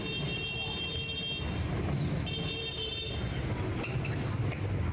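Chainsaw engine running under load, with two spells of a high whine, the first about a second and a half long and a shorter one near the middle.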